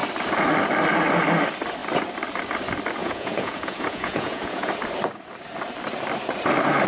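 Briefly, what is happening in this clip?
Summer bobsled rumbling and rattling as it runs down a metal trough track, the noise swelling and dropping again and again with the sled's speed and the track's curves, with wind on the microphone.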